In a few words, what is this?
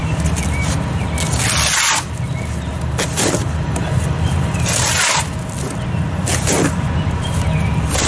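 mortar smearing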